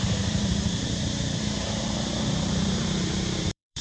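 Steady outdoor background noise: a constant hiss with a low hum under it. The sound cuts to complete silence for a moment near the end.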